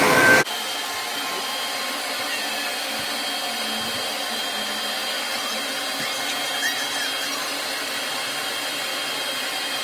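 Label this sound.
leaf blower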